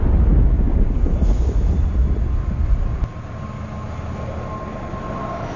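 Diesel-hauled passenger train passing close by on the track. A heavy low rumble fills the first three seconds, then cuts off abruptly. After that the train is quieter, with a thin steady squeal from its wheels.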